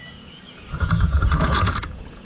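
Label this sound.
bow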